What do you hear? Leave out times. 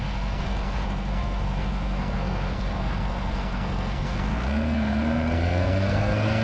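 Dune buggy engine running as the buggy drives on pavement, under a steady rush of road and wind noise.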